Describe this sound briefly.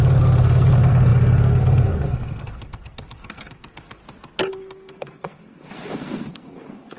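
Boat outboard motor running steadily.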